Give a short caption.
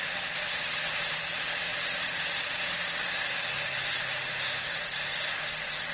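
Quad bike (ATV) engine running under way, heard from on board, its pitch rising and falling with the throttle over a steady rushing hiss.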